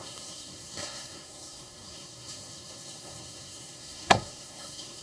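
Collard greens sizzling faintly in a skillet, a steady low hiss. There is a small click about a second in and one sharp knock near the end as something is set down hard on the countertop.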